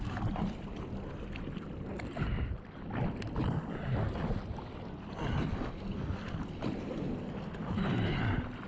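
Surfer paddling a surfboard hard to catch a wave: repeated splashes of arm strokes and water sloshing against the board, close to a board-mounted camera, with wind on the microphone.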